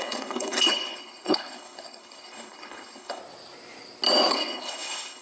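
Metal parts of an Ammco 4000 brake lathe being handled at the spindle and bellows way cover, giving a few sharp metallic knocks and clinks. The loudest clank comes about three and a half seconds in and rings briefly.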